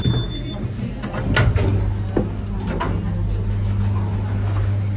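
Vintage single-speed OTIS lift coming to a stop: the running noise fades, sharp relay and brake clicks sound about one and a half seconds in, then the power-operated car and landing doors slide open over a steady low hum.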